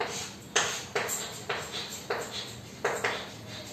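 Chalk writing on a blackboard: a string of irregular taps and short scratching strokes, about seven in four seconds.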